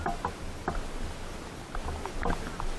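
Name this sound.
camera mount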